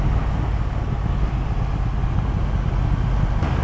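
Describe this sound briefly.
Triumph Thruxton R's 1200 cc parallel-twin engine running steadily while riding along, with wind and road noise over the bike-mounted camera's microphone.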